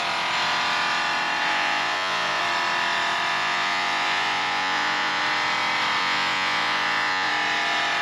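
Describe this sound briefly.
Handheld electric polisher with a buffing pad running steadily against an aluminum fuel tank, a constant motor sound that holds its level throughout.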